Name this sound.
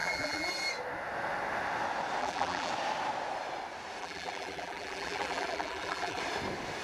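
passenger train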